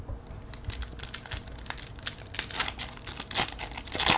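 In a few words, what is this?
card pack wrapper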